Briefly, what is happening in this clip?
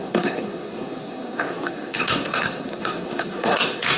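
Light irregular clicks and taps of a small die-cast toy car being set down and fingered on a hard plastic bin lid.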